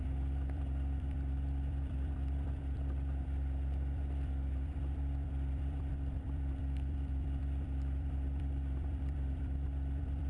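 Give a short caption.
John Deere Gator 855D's three-cylinder diesel engine running at a steady speed under way, heard from outside the cab.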